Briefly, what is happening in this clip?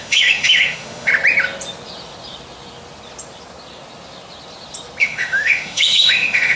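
Curve-billed thrasher singing: three long bouts of rapid, varied phrases.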